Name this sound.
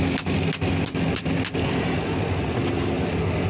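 hydraulic jack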